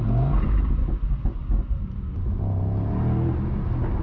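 Mercedes-AMG SL55's 4.0-litre twin-turbo V8 running and revving, with a deep exhaust rumble. It rises in pitch near the start and stays loud throughout.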